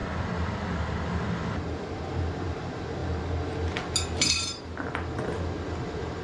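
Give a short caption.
Hand hammer striking a red-hot iron bar on a steel anvil.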